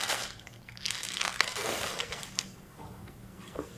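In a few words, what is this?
plastic bag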